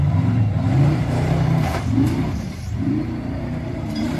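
Off-road hill-climb buggy's engine revving hard as it climbs a steep sand hill, its pitch rising and falling again and again.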